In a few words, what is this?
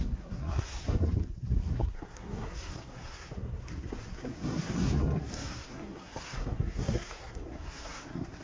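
wading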